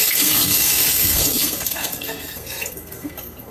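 Kitchen faucet running water into the sink, which fades out about one and a half seconds in, leaving a faint tap or click of handling near the end.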